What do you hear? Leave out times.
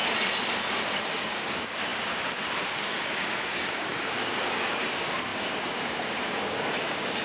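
Freight cars of a long mixed freight train rolling past at close range: a steady, loud noise of steel wheels on rail, with clacks over the rail joints.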